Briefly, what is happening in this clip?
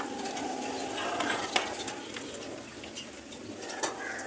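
Birds calling, including cooing like pigeons or doves, over a steady background hiss.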